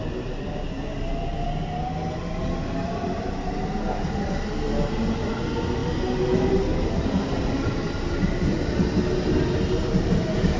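JR Central 313 series electric train pulling out and accelerating: a whine that climbs steadily in pitch as it gathers speed, growing louder, with the wheels' clickety-clack over the rail joints coming in during the second half.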